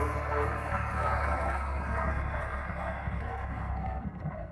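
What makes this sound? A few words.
tractor engine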